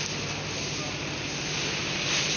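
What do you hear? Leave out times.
Electric-motor-driven inclined belt conveyor running.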